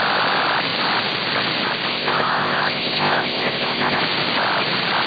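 Receiver static: a steady hiss from an RTL-SDR software radio tuned in upper sideband to an empty spot in the 10-metre ham band, swelling a little now and then in the midrange.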